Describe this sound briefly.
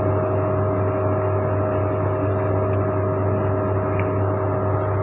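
Steady hum of a running fan, holding an even pitch throughout, with faint light clicks now and then.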